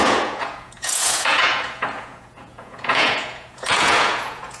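Milwaukee M12 2457 cordless 3/8 ratchet's motor driven in about five short trigger pulls, each starting sharply and fading, straining against a bolt torqued to 30 ft-lbs that it fails to break loose.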